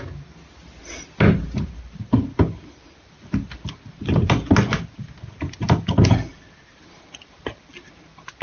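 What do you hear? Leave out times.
Woodworking clamps being handled and set on a knife-handle glue-up: a run of irregular knocks and clicks as a metal bar clamp and screw clamps bump against the wooden block and bench.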